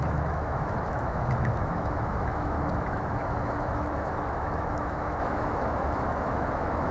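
Small brook running full with snowmelt, its muddy water rushing and gurgling steadily down a narrow grassy channel.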